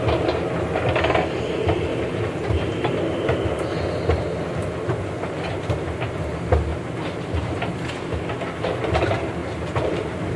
Park Ave, New York, NY, USA - An Escalator at Grand Central
Sound of an escalator at Grand Central.